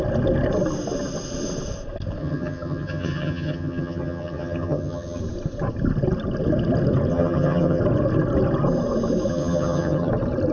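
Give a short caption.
Underwater sound of scuba divers breathing through regulators.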